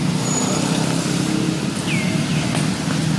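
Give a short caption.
Outdoor background with a steady low hum.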